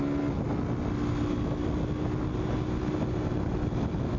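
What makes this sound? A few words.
motorcycle engine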